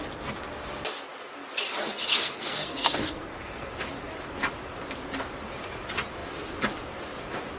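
Hands kneading dough in a large aluminium bowl: soft, irregular rubbing strokes with a few brief clicks, louder about two and a half seconds in.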